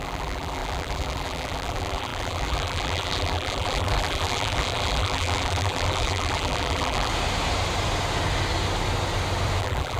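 Airbus A350-900's Rolls-Royce Trent XWB turbofan engines heard from a distance, a steady jet rumble and hiss that grows a little louder about one and a half seconds in.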